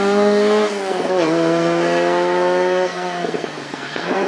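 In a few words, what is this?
car engine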